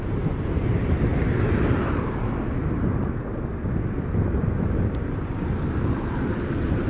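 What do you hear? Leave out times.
Wind rushing over the microphone of a camera riding on a moving bicycle.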